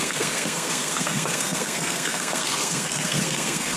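A small brook trickling and babbling steadily and softly.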